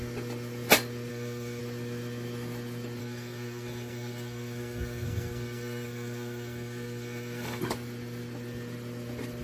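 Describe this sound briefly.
A steady electrical hum with scattered sharp clicks and knocks from handling a portable butane camping stove and its plastic carry case as it is opened, set out and fitted with a gas canister.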